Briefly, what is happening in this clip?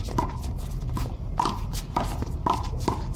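A small rubber handball being smacked by gloved hands and bouncing off the concrete wall and floor during a rally.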